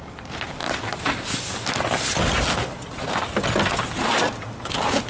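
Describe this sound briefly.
Straps and a fabric cover being handled on a sled strapped to a hitch-mounted carrier: irregular rustling, scraping and clicks.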